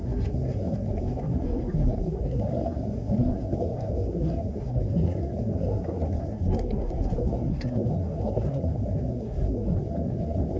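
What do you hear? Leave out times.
Underwater ambience heard through a submerged camera: a steady, muffled low wash of water noise with faint scattered ticks and clicks.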